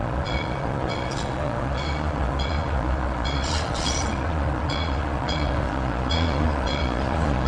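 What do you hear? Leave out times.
Colas Class 56 diesel-electric locomotive standing and idling: a steady low engine rumble.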